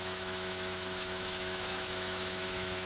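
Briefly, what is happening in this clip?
Pressure washer water jet spraying with a steady hiss.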